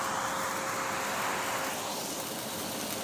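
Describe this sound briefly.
Vacuum cleaner running with a steady whine, its bare hose end sucking up a pile of lint, coins and small hard debris from carpet, which rattle and crackle as they go up the hose.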